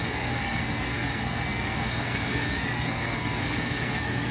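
Cuisinart stand mixer motor running steadily at low speed, a constant hum, as its flat beater works an egg into thick choux paste in a steel bowl.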